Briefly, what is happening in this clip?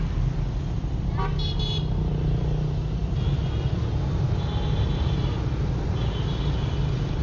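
Busy road traffic.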